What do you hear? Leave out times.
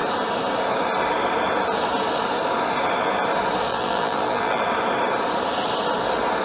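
Handheld gas blowtorch flame burning with a steady roaring hiss, heating hardened steel lathe centres to temper them to a light straw colour.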